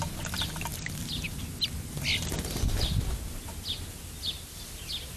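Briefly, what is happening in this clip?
Small songbirds chirping with many short high calls, while birds bathe in a shallow bird bath, giving a few brief louder bursts of splashing and fluttering.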